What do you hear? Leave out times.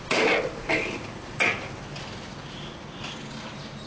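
Irregular sharp clanks and knocks of hard kitchenware being handled, about fifteen strikes, some in quick runs, with a brief ring after the louder ones.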